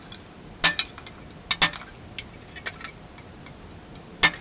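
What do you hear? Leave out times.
Hand hammer striking a steel set tool held on a stainless steel sheet buckler resting on an anvil: about thirty sharp metallic clinks, irregular, some in quick pairs and runs, with short pauses between groups.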